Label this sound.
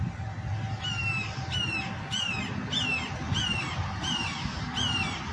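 bird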